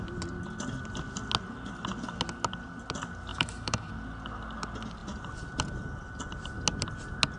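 Scattered sharp clicks and knocks from an archery range during shooting, arrows striking target bosses and bows being loosed along the line, several a second at irregular intervals. Under them runs a low rumble of wind on the microphone and a faint steady high whine.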